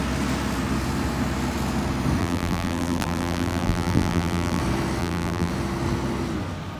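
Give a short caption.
Diesel engines of a JCB 3DX backhoe loader and a tracked excavator running steadily under digging load, with a few sharp knocks.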